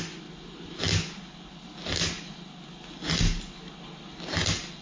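Kitchen knife scoring a crucian carp crosswise on a wooden cutting board, each stroke cutting through scales and flesh down to the bone. Five sharp cuts, about one a second.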